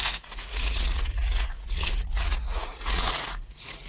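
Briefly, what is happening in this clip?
Dry soap chips and flakes crunching and crumbling as hands squeeze, rub and crush them in a pile, a dense crackle of many small crunches.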